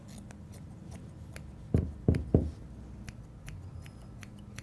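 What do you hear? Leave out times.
Thinning scissors snipping through a Yorkshire terrier puppy's leg hair.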